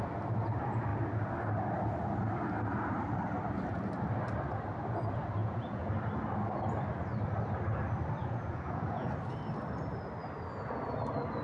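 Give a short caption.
Steady rushing wind noise on the microphone outdoors, rising and falling in gusts.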